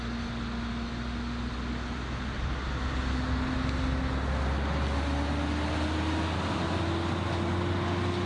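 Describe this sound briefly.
Heavy road traffic.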